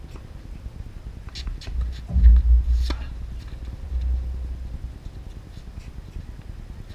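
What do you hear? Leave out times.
Tennis ball struck by racquets during a doubles rally: a series of sharp pops.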